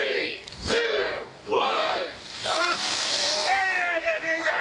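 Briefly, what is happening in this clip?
Ice water sloshing and splashing out of large plastic cooler buckets onto two people.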